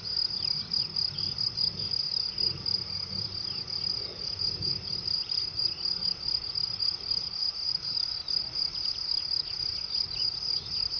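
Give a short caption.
Meadow insects stridulating in the grass: a continuous shrill buzz with a fast, even pulse. A faint low rumble sits underneath.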